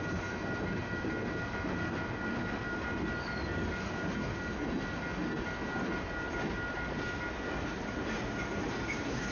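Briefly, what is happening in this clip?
Freight train rolling past, with wheels clattering and knocking over the rails.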